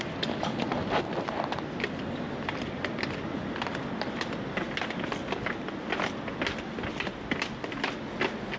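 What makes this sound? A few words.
footsteps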